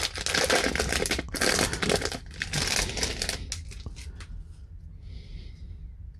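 Foil wrapper of a baseball card pack crinkling and tearing as the pack is opened, a run of rustles that stops about three and a half seconds in.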